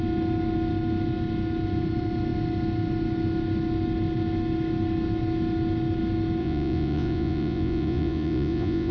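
A Boeing 777-300ER's GE90-115B turbofan engine at climb thrust just after takeoff, heard inside the cabin: a steady fan tone over a dense, even rush of jet noise.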